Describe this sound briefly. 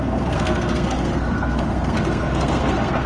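Heavy recovery excavator's diesel engine running steadily under an evenly repeating backup-alarm beep, with a few brief knocks.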